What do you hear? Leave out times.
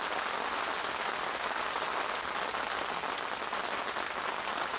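Rain falling on a Herzen Amazon shelter tent.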